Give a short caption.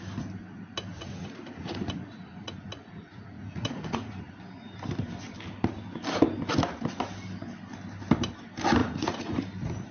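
A cardboard cookware carton being handled and opened by hand: scattered knocks, taps and scrapes of the box and its flaps.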